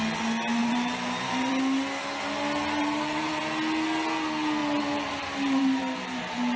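Benda LFC 700's inline-four engine running hard on a rolling-road dyno through an aftermarket valved exhaust. Its pitch climbs slowly to a peak about halfway through, then eases back down as the throttle is backed off slightly.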